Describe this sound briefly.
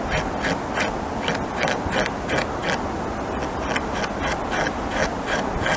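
North American beaver gnawing into a tree trunk.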